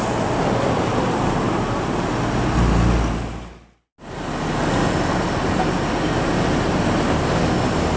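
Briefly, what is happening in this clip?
Heavy road traffic at close range: diesel trucks and buses running and passing, with a deep engine rumble and road noise.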